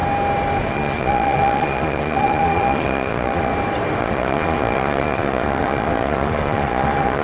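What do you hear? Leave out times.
Distant Boeing 787-8 with Rolls-Royce Trent 1000 engines on landing approach: a steady rushing jet drone with a faint high whine.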